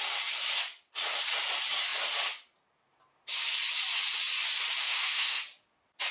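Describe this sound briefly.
Compressed-air blow gun hissing as it blasts air through the threaded bolt holes of a wheel hub to clear the threads.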